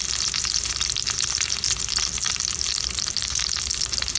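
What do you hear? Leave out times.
Potato wedges frying in hot oil in a stainless steel skillet, with more oil just poured in: a steady crackling sizzle.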